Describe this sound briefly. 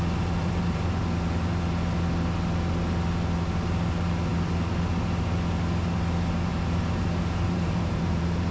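Single-engine Cessna's piston engine and propeller droning steadily in flight, heard inside the cabin, with a deep, even hum and no change in pitch.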